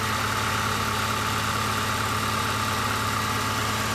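Alfa Romeo Spider Series 4's twin-cam four-cylinder engine idling steadily.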